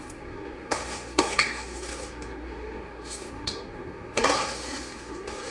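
A metal spoon clinking and scraping against a stainless steel mixer-grinder jar as soaked raw rice is spooned into it, in about five separate bursts.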